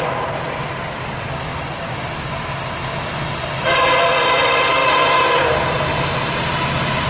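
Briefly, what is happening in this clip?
Air horn of a Florida East Coast Railway EMD SD70M-2 diesel locomotive.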